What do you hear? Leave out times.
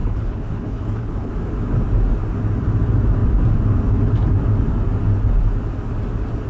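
A 2015 Hyundai i20 being driven, heard from inside the cabin: a steady low rumble of road and engine noise that swells and eases as it goes.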